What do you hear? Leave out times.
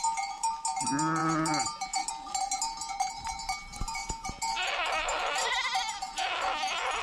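Sheep and goats bleating, several separate calls spread apart, over the faint steady tinkle of bells on the flock.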